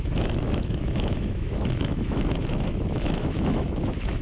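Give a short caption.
Wind buffeting the microphone of a camera on a mountain bike riding a dirt singletrack, a steady low rumble. Frequent short clicks and rattles from the bike running over the rough trail come through it.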